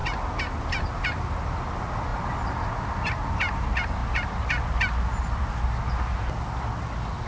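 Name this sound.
turkey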